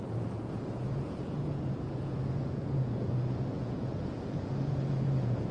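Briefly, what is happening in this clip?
Outboard motors of powerboats running through rough inlet chop.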